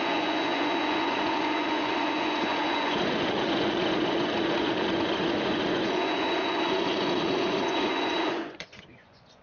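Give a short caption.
Vevor MX400 mini lathe running with a steady motor whine while turning a part down in diameter ahead of threading with a die.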